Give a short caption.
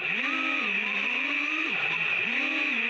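FPV racing quadcopter's 2206 2400KV brushless motors and 5-inch props, heard from its onboard camera: a motor whine that swoops up and down sharply with each throttle punch.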